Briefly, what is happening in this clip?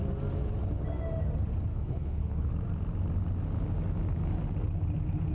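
Cars in a slow procession passing one after another, engines running.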